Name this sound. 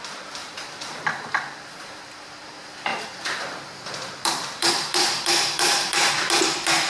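hammer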